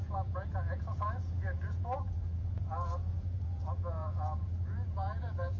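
A man speaking, amplified through a handheld microphone, over a steady low hum.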